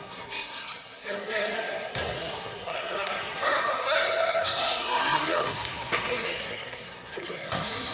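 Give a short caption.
Basketball bouncing on a hardwood court, with players' voices calling out and short squeaks of sneakers, all echoing in a large sports hall.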